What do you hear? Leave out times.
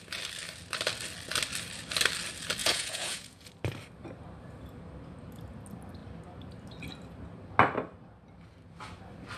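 Pepper grinder being worked over a bowl of raw chicken.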